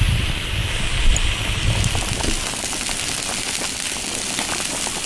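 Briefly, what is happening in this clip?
Wood fire burning under a wok stove.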